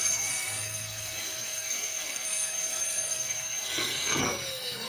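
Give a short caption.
High-speed dental air-turbine handpiece whining at a steady high pitch as its inverted cone bur cuts through the proximal contact of a typodont tooth.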